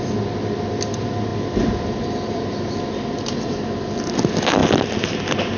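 Steady hum of lab equipment with a thin constant tone, and a brief cluster of sharp knocks and rattles about four and a half seconds in, as the small glass beaker is handled on the bench.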